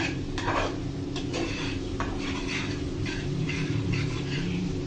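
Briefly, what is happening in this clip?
A metal spatula scraping and knocking against a metal pan, stirring thick masala paste over and over as it fries.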